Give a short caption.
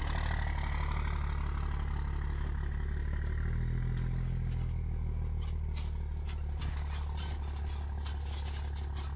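Truck engine running steadily with a low, even hum.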